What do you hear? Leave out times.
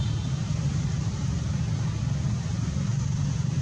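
A steady low rumble.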